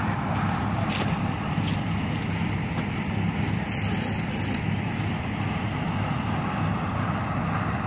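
Several hydraulic excavators' diesel engines running together in a steady, even drone, with a few faint ticks.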